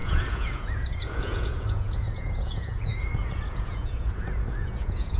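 Songbirds singing: quick, high chirps repeated several times a second, densest in the first half and fainter toward the end, over a low steady outdoor background.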